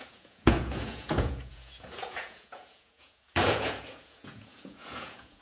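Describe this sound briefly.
Unboxing handling of a hard plastic tool case on a wooden workbench: cardboard packaging rustling as it is pulled off, a series of knocks and thuds as the case is moved and set down, and the latches clicked open before the lid is swung open.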